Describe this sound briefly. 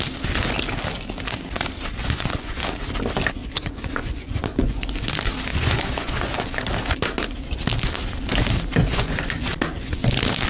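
Blocks of dyed gym chalk being crushed and crumbled between bare hands: powdery crunching and crumbling, with frequent sharp crackles as pieces break apart.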